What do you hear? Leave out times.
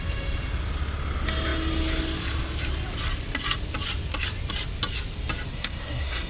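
A metal spatula stirs, chops and scrapes chopped green chillies and spices frying in oil on a flat iron tawa.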